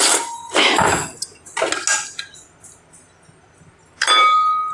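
A few short noisy sounds, then about four seconds in a utensil strikes the stainless steel cooking pot with a clink that rings for about a second.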